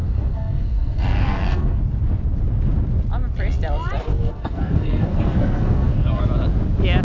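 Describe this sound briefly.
Angus cattle mooing.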